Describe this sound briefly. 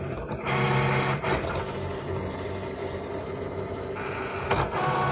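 Cricut Explore Air 2 cutting machine running a cut on cardstock: its motors whine in shifting steady pitches as the blade carriage moves back and forth and the rollers feed the mat.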